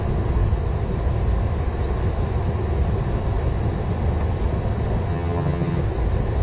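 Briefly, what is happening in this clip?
Steady flight-deck noise inside a Boeing 777: a constant low rumble with a lighter hiss above it.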